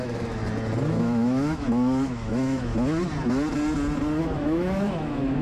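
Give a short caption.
Dirt bike engine revving up and dropping back again and again.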